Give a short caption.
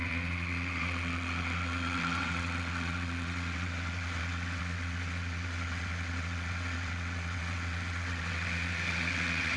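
Lycoming piston engine and propeller of an aerobatic monoplane running steadily at an even pitch in flight, with air rushing past a wing-mounted camera.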